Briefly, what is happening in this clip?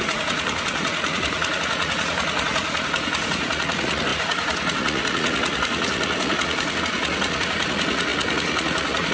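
Kubota tractor's diesel engine running steadily while plowing.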